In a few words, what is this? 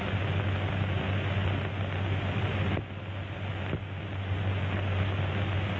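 machine drone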